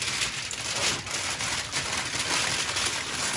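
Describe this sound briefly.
Aluminium foil crinkling and crackling continuously as hands roll it around pork paste into a tight log.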